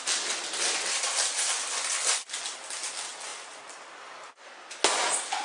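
A Doritos chip bag crinkling and crackling loudly in the hands, in several stretches cut together. A sharp crunch of a tortilla chip being bitten comes near the end.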